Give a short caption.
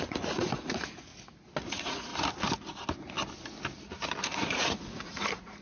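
Food packaging being handled.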